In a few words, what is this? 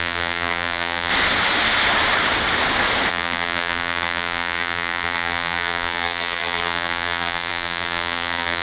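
traffic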